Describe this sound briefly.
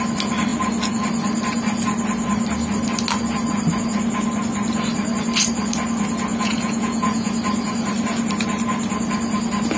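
A person eating rice and curry with the fingers: faint chewing with soft mouth smacks and clicks.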